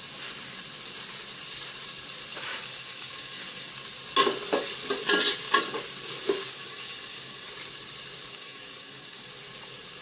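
Ginger and onion sautéing in a metal pot, a steady sizzle throughout. About four seconds in, a metal spoon stirs them, clinking and scraping against the pot several times over two seconds or so.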